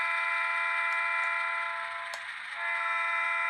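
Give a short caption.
Sound decoder in an HO scale Alco C424 model locomotive, playing through its small onboard speaker: the diesel prime mover running steadily. The horn is blown in the grade-crossing pattern of two long blasts, one short and one long, after which the engine sound runs on alone.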